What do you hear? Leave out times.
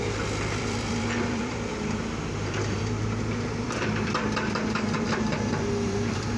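JCB wheeled excavator's diesel engine running steadily under hydraulic load, its pitch rising at times as the arm works. The steel bucket scrapes and knocks against soil and stones at scattered moments.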